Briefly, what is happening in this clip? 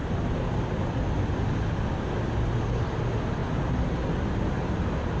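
Steady low rumble of background noise with indistinct voices mixed in.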